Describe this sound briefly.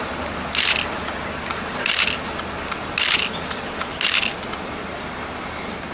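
Steady high-pitched drone of insects.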